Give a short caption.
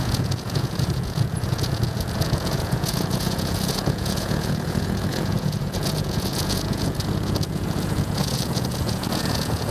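Motorcycle riding in city traffic: a steady engine hum under a continuous rush of wind and road noise, with surrounding scooters and cars.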